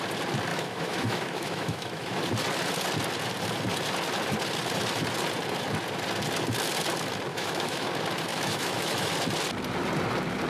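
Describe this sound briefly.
Heavy rain pelting a car's roof and windscreen in a thunderstorm, heard from inside the car as a dense patter of drops.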